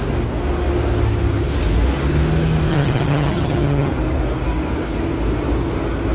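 Engine of a World War II–era army half-track running low and steady as it drives slowly past, with a steady droning tone over the rumble.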